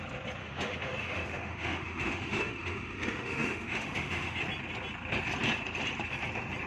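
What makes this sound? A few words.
tractor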